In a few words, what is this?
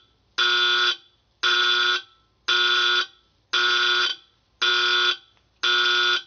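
alarm beacon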